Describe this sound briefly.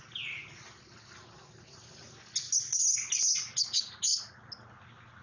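Newborn macaque screaming in distress as an adult tugs it away from its mother: short, shrill squeals in quick series.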